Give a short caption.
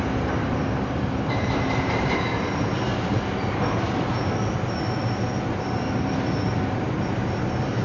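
GO Transit push-pull commuter train passing, pushed by its MP40PH locomotive, with steady wheel-on-rail noise. High thin squealing tones from the wheels come and go.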